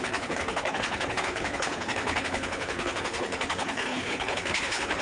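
Motorcycle exhausts revved hard, giving a loud, continuous rapid rattle of exhaust pulses with no let-up.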